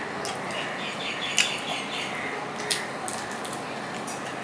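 Fingers picking apart fried fish and rice on a stainless steel plate, with a few soft clicks and wet squishes over a steady background hiss. A sharper tick comes about one and a half seconds in and another near three seconds.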